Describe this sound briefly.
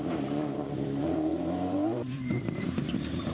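Citroën DS3 rally car driven flat out on a gravel stage: the engine revs climb and drop again and again as it shifts, brakes and accelerates through corners, with loose gravel hissing under the tyres.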